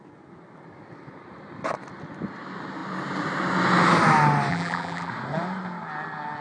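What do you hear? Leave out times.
A Nissan Primera driving fast down a runway and passing close by.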